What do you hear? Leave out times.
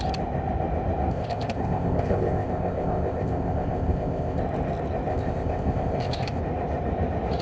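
Sotetsu Line electric train running at speed, heard from inside the front car: a steady rolling rumble with occasional sharp clacks, some in pairs, as the wheels cross rail joints.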